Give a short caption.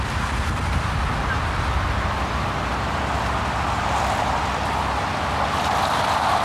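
Steady rain hiss with a car passing on the wet road.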